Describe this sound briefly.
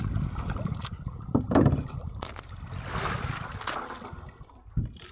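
Sea water splashing and sloshing against the side of a small outrigger boat, with wind rumbling on the microphone.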